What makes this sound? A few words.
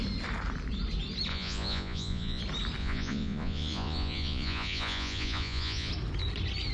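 bird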